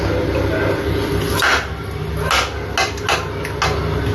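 Metal spoon clinking against a plate as it scoops soft ice cream: about five sharp clinks at uneven intervals in the second half.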